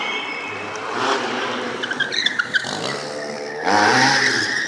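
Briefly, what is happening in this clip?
Stunt motorcycle engine revving up and down hard.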